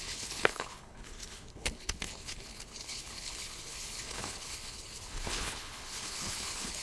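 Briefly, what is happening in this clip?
Hands crumbling and crushing clumps of reformed gym chalk and charcoal packed with round confetti: continuous gritty crackling and crinkling with frequent sharp crunches.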